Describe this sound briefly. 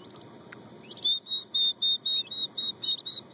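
Turkey poults peeping.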